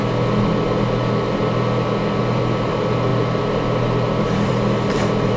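Room tone: a steady low machine hum, with a short sharp click just after the start and a fainter one near the end.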